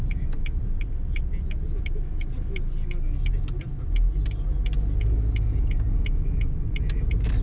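Inside the cabin of a Suzuki Alto Lapin: the low rumble of its small three-cylinder engine and the road, with an even ticking about three times a second that is typical of the turn-signal indicator. A short hiss comes near the end.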